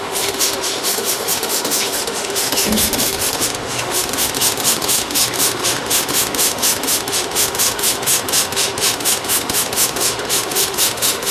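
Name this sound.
spray bottle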